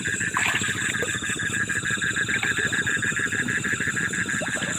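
Night chorus of crickets and other insects: a steady, rapid, high trill, with a few short calls cutting in briefly.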